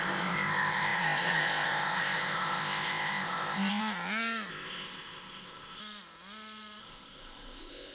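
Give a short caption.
HSP nitro RC rally car's small two-stroke glow engine revving as the car is driven.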